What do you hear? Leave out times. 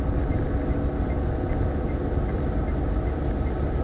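Cabin noise of a car driving at highway speed.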